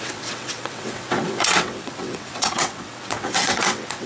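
Paper cutter trimming a strip of patterned paper: a few short, sharp clicks and knocks of the cutter and the paper being handled, the loudest about one and a half seconds in.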